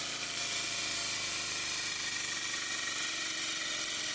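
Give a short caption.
Gasparin G63V12 twelve-cylinder 90° V CO2 model-airplane motor running with its propeller spinning, a steady buzzing run.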